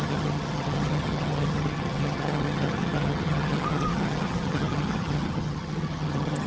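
Motorboat engine running with a steady low drone, with wind buffeting the microphone.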